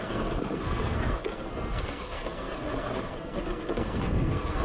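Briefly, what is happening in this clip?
Modified Talaria Sting electric dirt bike ridden off-road over rough ground. Wind buffets the microphone over the bike's rumble and rattle across the terrain.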